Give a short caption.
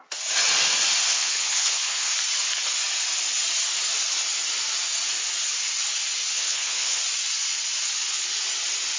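Monster steam cleaner's handheld nozzle jetting steam onto a plastic dog potty tray grate.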